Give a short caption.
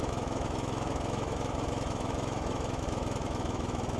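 Briggs & Stratton engine of a Mountfield SP480 Turbo petrol lawn mower running steadily at full throttle. It is chugging a bit, which the owner takes for a problem inside the carburettor, probably the diaphragm and gasket.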